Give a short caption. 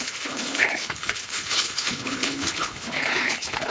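Three-week-old poodle puppies at play, growling, whimpering and squealing over one another almost without pause, with many small clicks and knocks mixed in.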